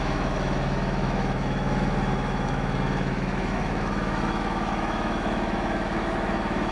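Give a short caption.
John Deere 170 lawn tractor's small petrol engine running steadily at idle while the tractor stands still.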